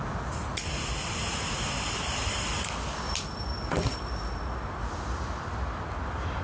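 Butane lighter clicking four times, the loudest click near the middle, with the hiss of its gas flame for a couple of seconds and a thin whistle of gas afterwards, as a cigar is lit. Steady traffic noise underneath.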